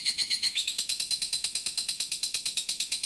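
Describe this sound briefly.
Lovebird's ngekek.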